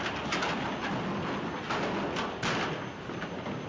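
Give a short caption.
Heavy crane machinery working steel wreckage: a hydraulic grapple claw gripping and wrenching bridge steel.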